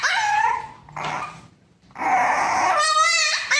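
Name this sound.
dog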